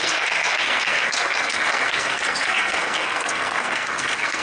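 Audience applauding: a steady round of clapping from a roomful of people.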